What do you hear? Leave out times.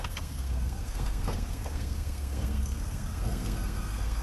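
A small 4x4's engine running hard over rough off-road ground, heard from inside the cab.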